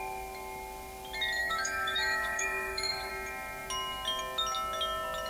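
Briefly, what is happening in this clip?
Two handheld cylinder chimes swayed on their cords, their hanging clappers tapping the tubes lightly and often. The result is a soft wash of overlapping, sustained ringing tones.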